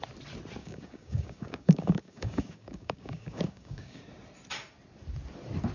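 Irregular low thumps and knocks of footsteps on a wooden floor, mixed with handling noise from a phone swinging around, and a brief rustle a little past the middle.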